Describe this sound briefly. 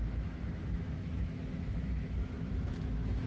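Steady low rumble and constant hum of running machinery, with a few faint ticks.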